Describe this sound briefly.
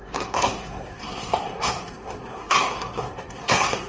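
A small cardboard gift box being opened and handled by hand: irregular clicks, taps and crinkles of card and paper, some sharper than others.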